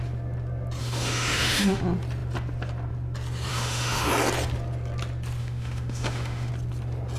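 A Rowland Cutlery 240mm kiritsuke gyuto slicing through paper towel twice, as a test of the edge's sharpness. Each cut is a rasping tear that builds for about a second and then stops sharply.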